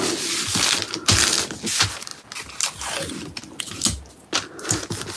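A striped translucent packaging wrapper being handled and smoothed flat over a card, crinkling in short, irregular crackles.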